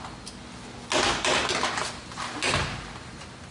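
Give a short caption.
Scraping, tapping and clatter of hand tools worked along the bottom edge of a glass door and its metal track.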